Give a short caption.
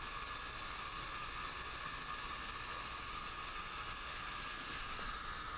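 A steady, even hiss, strongest in the upper range, holding at one level with no separate clicks or strokes.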